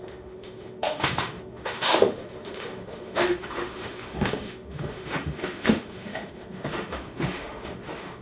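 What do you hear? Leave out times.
A taped cardboard shipping box being opened and unpacked. A few separate clicks and knocks come first.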